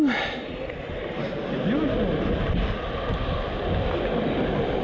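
A brief vocal 'ooh' from the rider, then a steady rushing noise of wind and ride machinery as the Booster thrill ride's arm lifts the seat high, growing a little louder toward the end.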